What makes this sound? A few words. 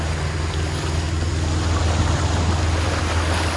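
ocean waves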